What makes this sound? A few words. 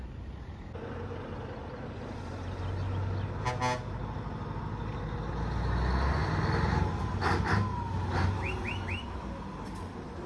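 truck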